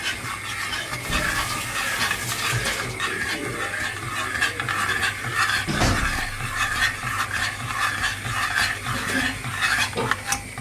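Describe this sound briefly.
Metal spoon stirring a cocoa sauce in a stainless steel pot, with irregular clinks and scrapes against the pot's sides and bottom over a faint steady hiss.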